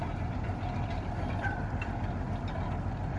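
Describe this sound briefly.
Engine of a truck-mounted water-well drilling rig running steadily, with a few faint clicks.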